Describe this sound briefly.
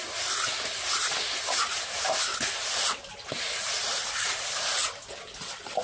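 Sponge float rubbing over wet cement render.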